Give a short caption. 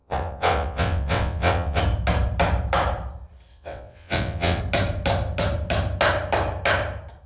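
Claw hammer nailing a wooden birdhouse.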